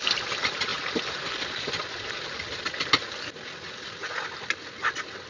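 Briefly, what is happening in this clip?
Kitchen cooking sounds.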